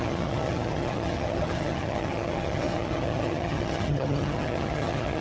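A large band saw running and cutting through a thick wooden slab: a loud, steady mechanical drone, with one sharp knock a little over three and a half seconds in.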